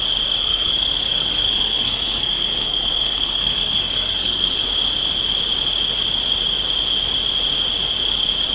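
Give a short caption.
Night insects trilling in one continuous, unbroken chorus, with faint scattered short chirps higher up.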